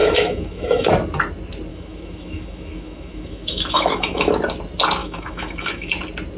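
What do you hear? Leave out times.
Ladle and steel jam funnel knocking against a stainless steel preserving pan and glass jam jars, with hot red currant jelly being poured and dripping through the funnel into the jars. Several sharp knocks stand out.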